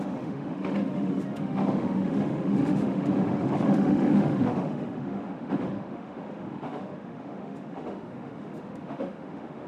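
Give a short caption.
JR Kyushu BEC819 series battery electric train running, heard from inside the passenger car: a steady wheel-on-rail rumble with frequent short clicks from the track.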